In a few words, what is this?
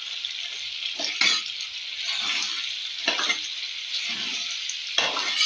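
frying pan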